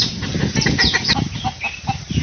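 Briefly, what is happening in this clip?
Domestic chickens clucking in short scattered calls.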